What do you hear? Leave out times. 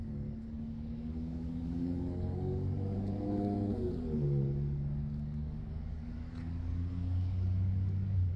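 Road traffic passing on the highway.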